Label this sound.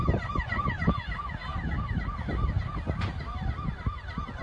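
siren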